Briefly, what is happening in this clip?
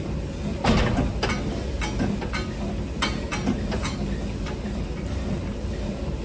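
Gym hip adductor/abductor machine clanking as it is set up and worked.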